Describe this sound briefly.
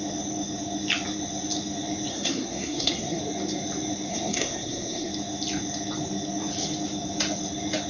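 A person eating roti and chicken curry by hand from a steel plate.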